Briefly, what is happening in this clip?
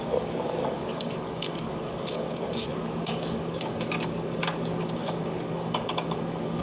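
Scattered light metal clicks and clanks of hand tools on a motorcycle's chrome footboard bracket as it is adjusted.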